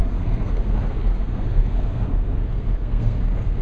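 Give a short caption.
Steady low rumble of the Condor Vitesse high-speed ferry under way, mixed with wind noise on the microphone.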